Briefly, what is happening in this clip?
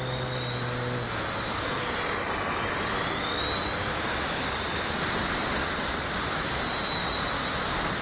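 Onboard sound of a radio-control model Cessna 350 in flight: the motor and propeller whine, wavering in pitch, over heavy rushing wind noise on the wing-mounted microphone.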